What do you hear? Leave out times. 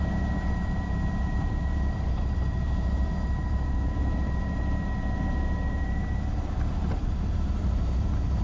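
Helicopter rotor and engine running steadily in flight, heard from inside the doors-off cabin.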